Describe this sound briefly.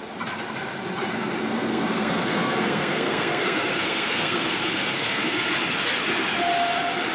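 Freight train of tank wagons hauled by an electric locomotive running through, its wheels clattering steadily over the rails.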